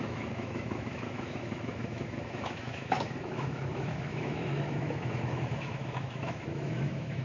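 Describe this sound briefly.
Small boat's outboard motor running.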